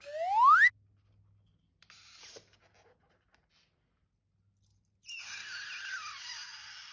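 A rubber balloon squeaks once with a short squeal that rises sharply in pitch. Later a brief rustle and then nearly three seconds of hissing with a faint falling whistle are heard, like air rushing out through a stretched balloon neck.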